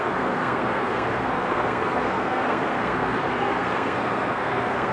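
Steady background noise: an even, unchanging hiss with no distinct events.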